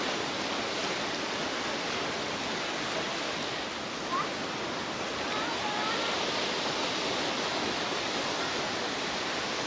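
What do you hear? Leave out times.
Ocean surf breaking and washing up a sandy beach, a steady, unbroken wash of waves.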